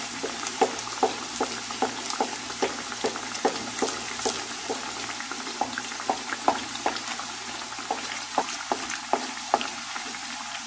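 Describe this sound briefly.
Hot oil bubbling and crackling around two masa quesadillas deep-frying in a pot.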